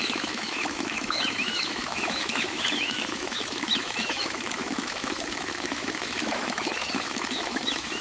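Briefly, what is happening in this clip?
Outdoor birdsong.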